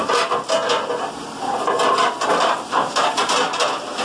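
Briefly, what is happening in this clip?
Dishes being washed by hand in a kitchen sink: water splashing while dishes and utensils clink and knock against each other and the basin.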